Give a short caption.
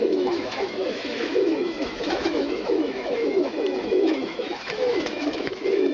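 English tippler pigeons cooing, several birds at once in a continuous overlapping warble, with now and then a short sharp knock.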